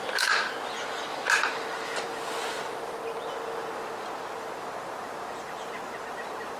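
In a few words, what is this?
rifle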